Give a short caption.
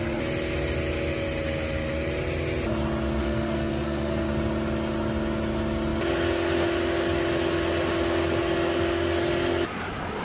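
Longtail boat's engine running at speed, a steady drone over rushing water and wind.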